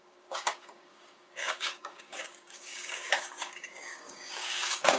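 Rummaging in a cardboard shipping box: scattered clicks and clacks of hard items being moved, then a rising rustle of packing being pulled out, and a sharp clack near the end.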